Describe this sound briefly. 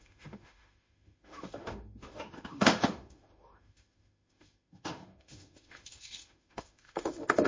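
Handling noise from a small model Stirling engine on a wooden base as it is moved and turned over on a wooden board.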